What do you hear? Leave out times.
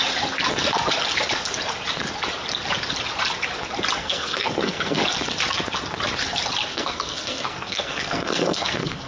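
Kayak paddling, with water dripping and trickling off the paddle blades in small, irregular splashes.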